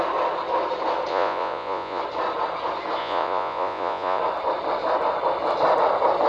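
Model Pennsylvania Railroad steam locomotive running along the layout track. Its steady running sound grows louder about five and a half seconds in as it approaches.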